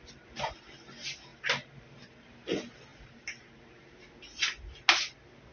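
Things being handled close to the microphone: a series of about six short rustles and scrapes, the loudest about four and a half seconds in.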